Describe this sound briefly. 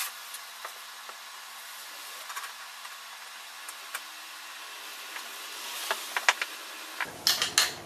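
Pneumatic brad nailer firing nails into plywood edges: about a dozen sharp shots in quick clusters, over a faint steady hum.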